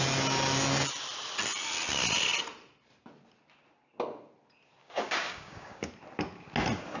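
Angle grinder with a thin cutting disc slicing through the sheet steel of a 1951 Chevy truck's roof pillar, cutting away an overlap to make a pie cut. The cut stops about half a second in and the grinder runs down over the next second or so. After a short quiet, hands push and rub on the steel panel, with light clicks and one sharper knock near the end.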